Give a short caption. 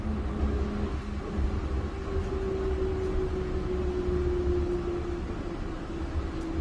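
Yurikamome rubber-tyred automated train running along its elevated guideway, heard from inside the cabin.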